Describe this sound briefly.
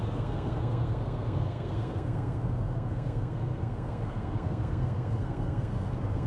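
Steady road and engine noise of a car driving on a snow-covered highway, heard from inside the cabin, with a constant low hum.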